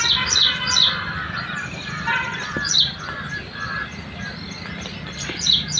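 Birds chirping: short, sharp notes that drop in pitch, coming in quick runs of about three, over a continuous lower chatter.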